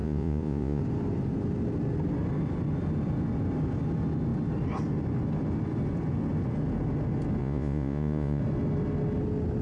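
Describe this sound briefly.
Steady engine and airflow drone inside the cabin of an Airbus A319 airliner in flight.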